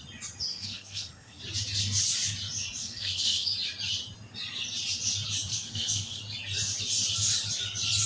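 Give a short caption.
Cream cooking down into ghee in a pan: a dense, high-pitched sizzling crackle of fine bubbles as the water boils out of the butterfat, over a steady low hum.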